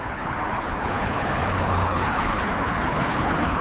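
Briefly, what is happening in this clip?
Small motorbike engine and road traffic growing louder as the bike comes close.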